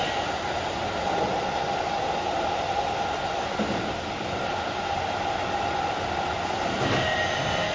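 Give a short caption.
Keikyu 2100 series electric train running, heard from inside the car: a steady rumble of wheels on the rails with the whine of the Toyo IGBT-inverter-driven traction motors, slowly getting a little quieter.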